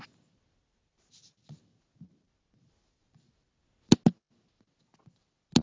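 Computer mouse clicking: four sharp clicks in two quick pairs about a second and a half apart, against near silence with faint soft rustles.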